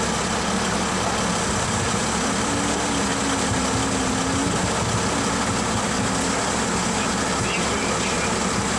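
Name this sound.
engine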